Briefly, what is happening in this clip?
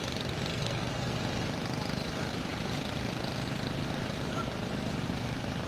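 A ship's diesel engine running steadily during docking, heard on board as a constant low drone.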